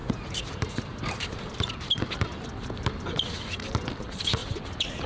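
Basketball dribbled on an outdoor court, bouncing about twice a second.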